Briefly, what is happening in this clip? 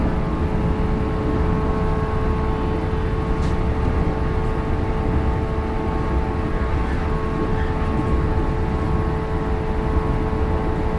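Running sound inside a JR 107 series resistance-controlled electric multiple unit under way: a low rumble of wheels on rail under a steady traction motor and gear whine. The whine climbs slowly in pitch as the train gathers a little speed.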